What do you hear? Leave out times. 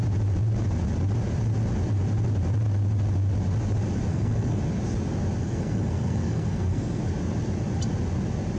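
Vehicle engine and road noise droning low and steady inside the cab while driving slowly on snow.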